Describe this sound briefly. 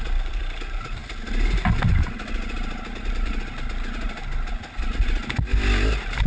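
Dirt bike engine running and revving under throttle on a muddy trail.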